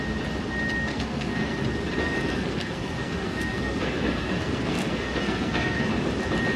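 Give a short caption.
A steady rushing, rumbling noise of outdoor air and light drizzle. Over it, a cat chews wet food close by.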